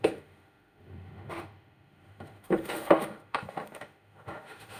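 A few scattered knocks and clatters of kitchen containers and utensils being handled, the loudest cluster about two and a half seconds in.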